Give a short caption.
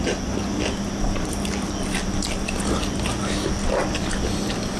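Close-up eating sounds of two people eating rice and sambal-coated fish with their fingers: chewing, lip smacks and short wet clicks scattered throughout. A faint steady hum lies underneath.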